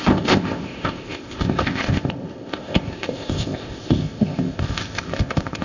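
Irregular knocks and clicks of gear bumping against an aluminum boat hull, over a low rumble of background noise.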